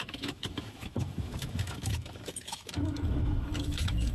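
Jangling keys and clicks from a car seatbelt being pulled across and buckled. About three seconds in, the car's engine starts and keeps running with a steady low rumble.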